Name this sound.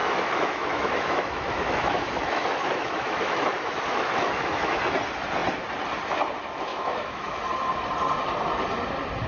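train horn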